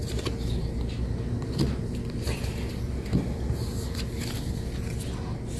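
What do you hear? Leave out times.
Trading cards being handled and laid down on a playmat: faint sliding and rustling of cards.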